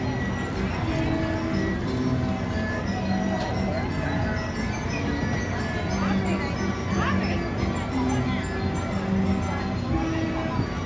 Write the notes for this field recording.
Rides, games and carnival barkers, stationed northwest of the grandstand. Stereo mics (Audiotalaia-Primo ECM 172), recorded via Olympus LS-10.